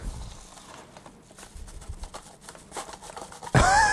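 A padded paper mailer being torn open and its wrapping handled: a run of faint paper rustles and small tearing crackles.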